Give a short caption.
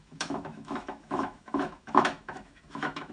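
Long Torx screwdriver working a screw out of the handle recess of a Macintosh Plus's plastic case: irregular clicks and scraping of the driver against the screw and plastic.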